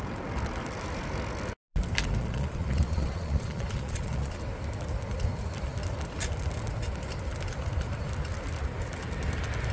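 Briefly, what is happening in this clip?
Steady low rumble of wind on the microphone and bicycle tyres rolling, with scattered light clicks and rattles.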